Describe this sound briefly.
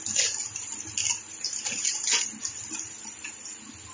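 Clear plastic bag crinkling and rustling as it is handled, with scattered small clicks and taps of plastic parts and cables.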